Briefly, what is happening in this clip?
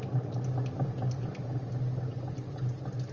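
Sharp top-loading washing machine running on spin, its motor and gearbox making a steady low hum as the tub turns; with the gearbox replaced, the tub now spins freely instead of only the pulsator turning.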